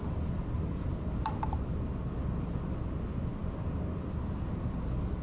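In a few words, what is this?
jigger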